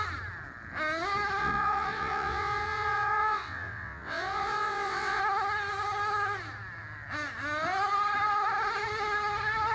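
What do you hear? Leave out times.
Traxxas Revo 3.3 RC truck's small two-stroke nitro engine revving hard in repeated bursts.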